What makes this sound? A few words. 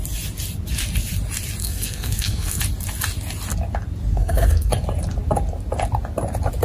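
whisk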